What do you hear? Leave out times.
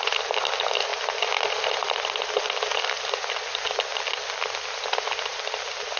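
Fire crackling: a dense, irregular run of pops and snaps over a steady hiss, starting abruptly, heard through an old narrow-band film soundtrack.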